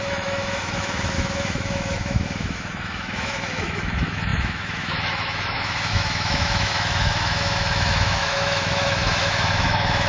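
Engine of a Sraja walk-behind power weeder running steadily as it drags a levelling attachment over freshly tilled soil.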